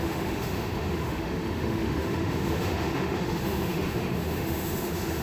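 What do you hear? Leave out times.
Covered hopper cars of a freight grain train rolling past, their steel wheels running steadily and loudly on the rails.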